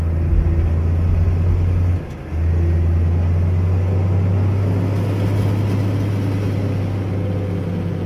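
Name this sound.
diesel engine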